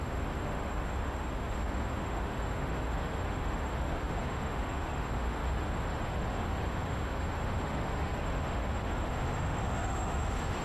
Wakefield Westgate train station, Wakefield, UK - Wakefield Westgate station
Sitting on the platform, waiting for a train.
December 2016